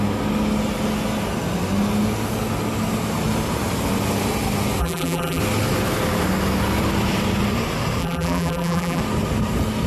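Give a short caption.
Street traffic: cars and other vehicles driving past on a snow-covered road, a steady hiss of tyres with low engine hum that swells and fades as vehicles pass.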